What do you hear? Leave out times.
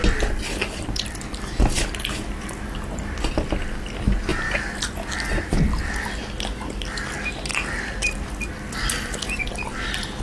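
A person chewing and smacking while eating chicken curry and rice by hand, with many short, irregular clicks of mouth and fingers against a steel plate.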